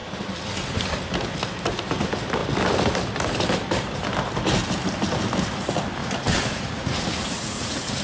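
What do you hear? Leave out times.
Semi-trailer's tandem tires scrubbing and dragging sideways across the pavement as the trailer is twisted through a very tight turn while backing.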